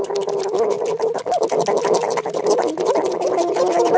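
Two guinea pigs chewing a shared leaf: a fast, steady crackle of small clicks over a held, slightly wavering tone.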